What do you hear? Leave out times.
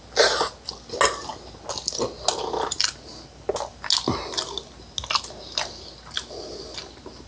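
A man chewing curry and rice close to the microphone, with wet mouth and lip-smacking sounds.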